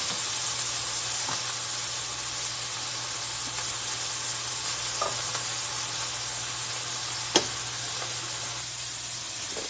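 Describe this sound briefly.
Chicken pieces sizzling steadily in a hot nonstick skillet, with a few short sharp clicks as metal tongs turn them in the pan.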